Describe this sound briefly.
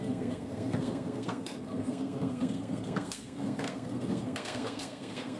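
Bakery dough moulding machine running steadily, its rollers and felt belt turning, with irregular clicks and knocks as dough pieces are rolled into logs.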